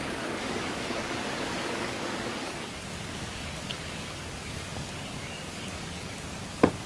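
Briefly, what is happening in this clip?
Steady patter of rain and running water trickling over leaf litter, shifting in tone a few times.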